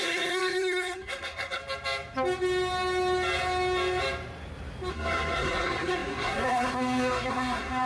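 Vehicle horns sounding from a passing convoy of a lorry and tractors: long held blasts and, about half a second in, a fast run of short toots. Underneath runs the low sound of the vehicles' engines, growing louder in the second half as the tractors come past.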